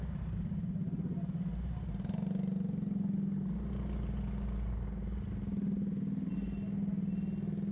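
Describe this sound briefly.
Busy city street traffic with motorcycle engines running.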